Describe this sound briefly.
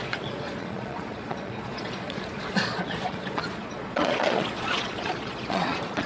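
Water sloshing and lapping around a person standing in the water against a boat's hull.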